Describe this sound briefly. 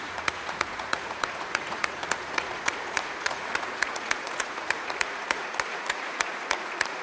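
A large crowd of parliament members applauding.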